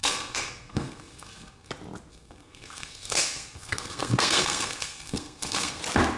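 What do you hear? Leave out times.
Clear plastic shrink wrap crinkling and crackling as it is torn and peeled off a cardboard box.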